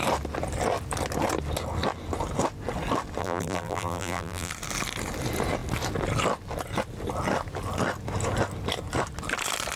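Crispy breaded Jollibee fried chicken being bitten into and chewed close to the microphone: a dense run of sharp, crackly crunches as the crust breaks.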